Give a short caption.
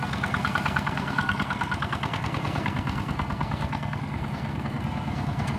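Two-wheel walking tractor's (power tiller's) single-cylinder diesel engine running under load as its wheels churn through mud hauling a loaded trailer.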